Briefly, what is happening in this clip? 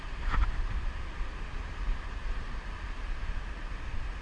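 Wind rumbling on a handheld camera's microphone over a steady outdoor rush.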